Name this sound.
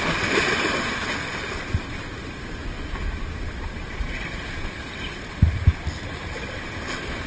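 water splashing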